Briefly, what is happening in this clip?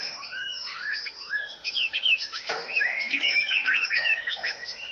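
Several small caged songbirds chirping and singing at once: a dense, overlapping chatter of short high calls and trills that never stops.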